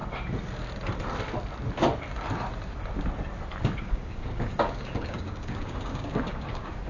Marina Deportiva del Puerto de Alicante, Alicante, Spain - (21 BI) Boats creaking and crackling + RF interferences
Boats squeaking, creaking, and crackling with parts of interesting RF interferences.
binaural recording with Soundman OKM + Zoom H2n
sound posted by Katarzyna Trzeciak